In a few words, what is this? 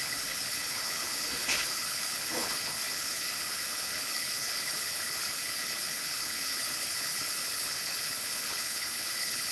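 pressure cooker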